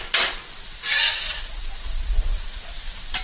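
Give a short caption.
Ground beef sizzling on a Blackstone griddle's steel cooktop while a metal spatula chops and scrapes through it, with many sharp, irregular clacks of the blade striking the plate.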